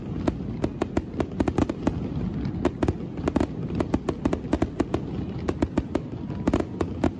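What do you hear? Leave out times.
Aerial fireworks display.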